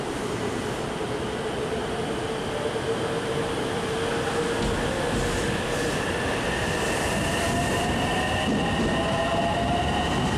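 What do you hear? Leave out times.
JR West 225-series and 223-series electric multiple unit pulling out and accelerating, its traction motors giving several whines that climb slowly in pitch, over the rumble and clatter of wheels on the rails as the cars pass.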